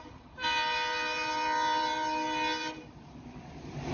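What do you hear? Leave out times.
ALCo WDM-3D diesel locomotive's horn sounding two long blasts.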